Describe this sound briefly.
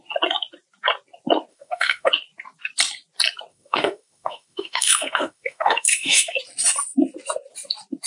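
A person chewing balut, the boiled fertilized duck egg with its chick, close to the microphone.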